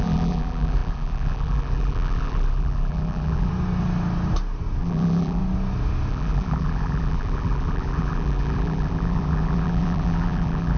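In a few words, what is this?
car exhaust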